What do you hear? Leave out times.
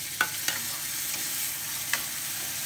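Chopped tomatoes and onions frying in hot oil in a kadhai.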